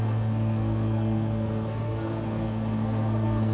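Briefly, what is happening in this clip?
Kawasaki FX730V V-twin engine of an Exmark Lazer Z E-Series zero-turn mower running steadily while mowing.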